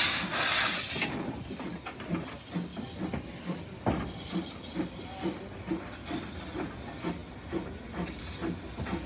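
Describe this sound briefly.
Narrow gauge saddle-tank steam locomotive hissing steam loudly.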